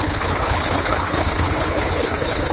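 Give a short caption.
Diesel engine idling steadily on a refrigerated truck.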